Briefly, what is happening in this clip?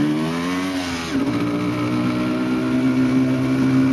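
Motorcycle engine running under way, its pitch rising with the revs and dropping back several times as the bike speeds up and slows.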